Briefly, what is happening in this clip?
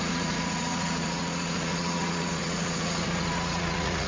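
John Deere lawn tractor's engine running steadily.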